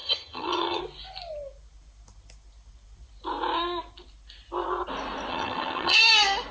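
Cat meows: a few short meows, then a much louder, longer meow about five and a half seconds in.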